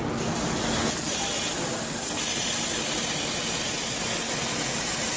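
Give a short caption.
CNC laser cutter cutting 10 mm steel plate: a steady hiss of the assist-gas jet blowing through the cut.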